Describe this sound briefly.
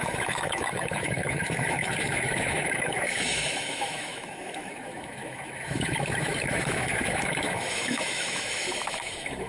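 Scuba breathing heard underwater.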